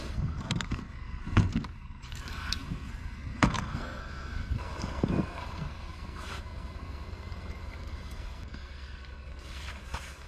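Fishing gear being handled at a pickup's tailgate: a few sharp knocks and clicks as the tailgate and a hard-shell case are opened, over a steady low rumble.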